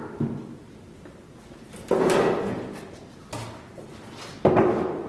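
Large wooden painting panels being shifted and set down on a hard floor: about five sudden knocks and thuds, each dying away in the room's echo.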